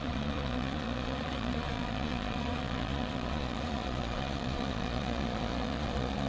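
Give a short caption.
New Holland 2100 self-propelled forage harvester running steadily under load while chopping corn, a constant heavy machine drone with a steady hum.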